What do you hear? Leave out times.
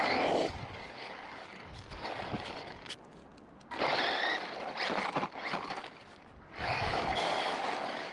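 Electric motor of a DEERC RC car whining and its tyres rolling on asphalt as it drives back and forth, in about five surges that rise and fall.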